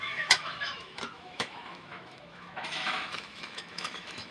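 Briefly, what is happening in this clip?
Sharp metal clicks and knocks as steel pedal brackets of a sewing machine stand are handled and fitted together.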